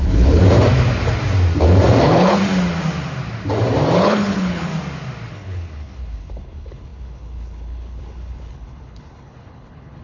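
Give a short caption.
1995 Alfa Romeo 155's 1.8 Twin Spark eight-valve four-cylinder engine, heard from behind at the exhaust.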